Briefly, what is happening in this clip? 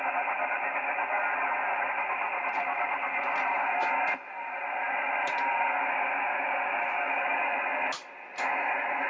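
Receiver hiss from a noisy amateur satellite transponder on a Yaesu FT-847 transceiver, with faint whistling tones drifting as the tuning knob is turned.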